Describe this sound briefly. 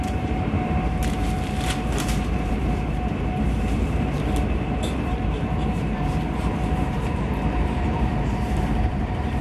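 Running noise inside a moving passenger train carriage: a steady low rumble with a faint steady whine.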